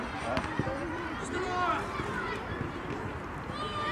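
Young players and coaches shouting and calling across an outdoor football pitch, over steady open-air background noise, with a couple of sharp thuds of the ball being kicked a little over half a second in.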